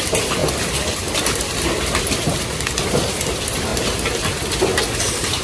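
Hail and rain falling on wet concrete paving stones: a steady patter with many irregular sharp ticks of hailstones striking.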